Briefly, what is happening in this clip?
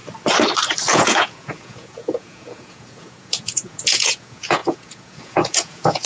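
Small paper-crafting handling noises: light rustles and crinkles of cardstock, sticker pieces and a strip of backing paper being picked up and handled, with scattered small clicks and taps.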